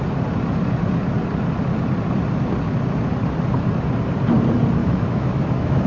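JCB backhoe loader's diesel engine running under load as its front bucket pushes a heavy tanker truck, a steady low rumble that picks up a little about four seconds in.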